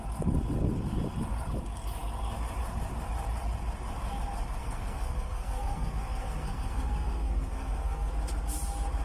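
Hyundai D8AV diesel engine of a twelve-wheeler truck idling steadily, with a short hiss of air from the air-brake system near the end.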